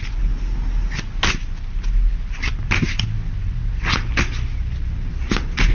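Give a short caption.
Deck of tarot cards being shuffled by hand, overhand style.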